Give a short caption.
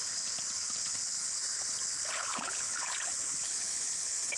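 Vegetables and chicken liver sizzling as they are stir-fried in a wok, with a metal ladle scraping and knocking against the pan at irregular moments.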